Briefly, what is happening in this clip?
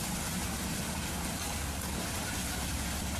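Steady running of the diesel launch tractor's engine as it moves the lifeboat on its tracked carriage over shingle, with a hiss of wind over the microphone.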